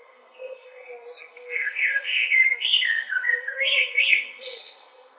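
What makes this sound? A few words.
blackbird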